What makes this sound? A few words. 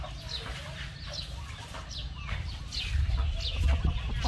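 chicken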